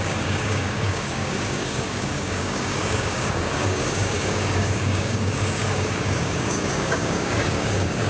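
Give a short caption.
Traffic and road noise heard from inside a moving vehicle: a steady low engine drone with tyre and wind noise and the sound of other vehicles passing.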